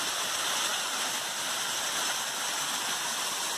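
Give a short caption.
Waterfall cascading over boulders into a rocky stream: a steady rush of falling and running water, the falls running full after recent rain.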